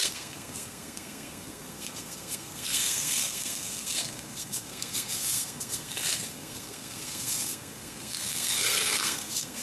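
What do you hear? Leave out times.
White athletic tape being pulled off the roll, torn and smoothed onto an ankle: a string of short rasping rips, some sweeping in pitch, with a few sharp clicks.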